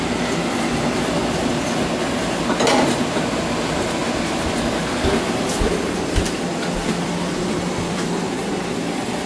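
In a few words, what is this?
frying grease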